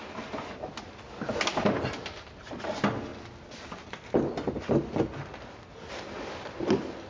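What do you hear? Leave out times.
Irregular metallic knocks, clunks and scrapes as the engine cooling radiator of a 1996 Toyota Dyna is worked loose and lowered out from under the truck.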